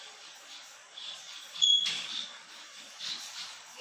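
Chalk scratching on a blackboard as words are written by hand. A short, high squeak stands out about two seconds in.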